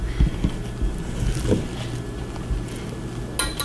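Spatula spreading whipped cream-cheese frosting over a sponge cake layer: a few soft, dull taps and faint smearing, over a steady low hum.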